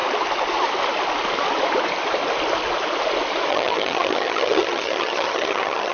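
Shallow creek water rushing steadily over flat rock ledges and riffles.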